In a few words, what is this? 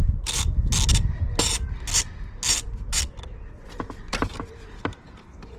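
ratchet driver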